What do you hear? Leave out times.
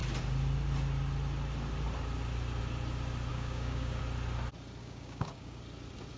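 2013 Mazda Bongo truck's engine idling steadily, loud from beneath the truck.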